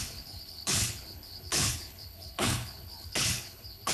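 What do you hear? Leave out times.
Sharp blows of a tool striking wood.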